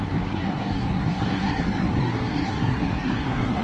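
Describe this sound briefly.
Steady low rumble of city traffic heard from high above the streets, with no single vehicle standing out.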